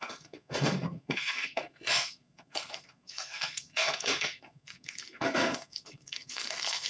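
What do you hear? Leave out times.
Hands opening a cardboard box of hockey trading cards: irregular clicks and taps of the cardboard.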